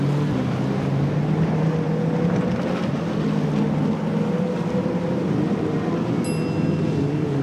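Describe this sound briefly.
Triple Mercury 400 outboard engines on a 33-foot Conch center-console running at speed, a steady engine drone over the rush of water and spray.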